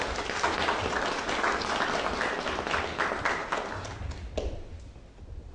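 Congregation applauding: many hands clapping together, starting all at once and dying away about four and a half seconds in.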